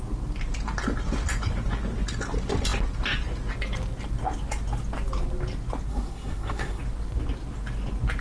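Close-up mouth sounds of eating sea snails in sauce: wet smacks, sucking and chewing, with irregular sharp clicks as the shells are handled and the meat is picked out with a toothpick.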